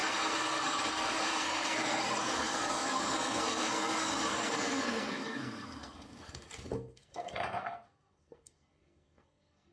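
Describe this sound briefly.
Countertop blender with a glass jug blending almond milk, fromage blanc and crushed biscuits and chocolate bars into a shake.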